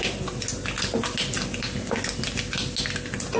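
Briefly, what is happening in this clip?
Mustard seeds spluttering in hot oil in a non-stick kadai.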